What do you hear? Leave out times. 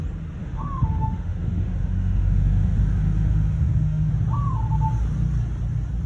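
Zebra dove (perkutut) cooing.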